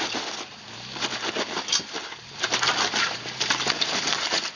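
Loud crunching and grinding of rock under a 2009 Toyota Tacoma as it crawls over a boulder: its tyres and underbody scrape and crush stone in a dense run of cracks. The engine's low hum runs underneath.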